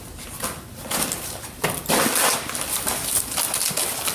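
Hands rummaging in a soft first aid bag: rustling fabric and crinkling of wrapped gauze pads and bandages, in irregular scratchy bursts.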